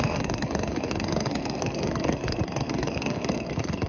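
Small two-stroke petrol brushcutter engine idling faintly, an even running sound, while the carburettor's idle-speed screw is adjusted.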